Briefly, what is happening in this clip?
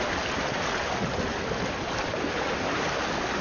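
Steady wind noise on the microphone mixed with the wash of choppy water, recorded aboard a sailboat under sail.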